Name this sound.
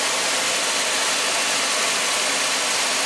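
car engine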